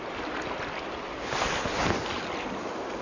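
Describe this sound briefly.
Small creek flowing steadily over a rocky bed, a constant rushing of water.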